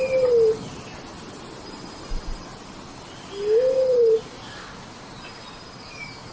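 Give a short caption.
Bleeding-heart dove calling.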